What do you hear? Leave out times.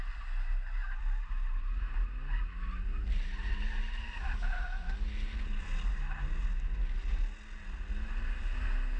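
Drift car's engine revving up and down while its tyres squeal.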